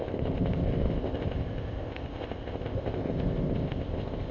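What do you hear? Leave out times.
Wind rushing over a chest-mounted GoPro's microphone, with the Yeti 575 mountain bike's tyres and frame rattling over loose gravel and stones on a fast descent.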